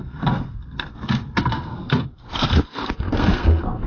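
Wind and water noise on a boat-mounted camera, with irregular knocks and bumps throughout and a low rumble.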